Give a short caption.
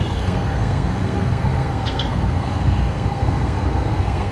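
Garden ambience.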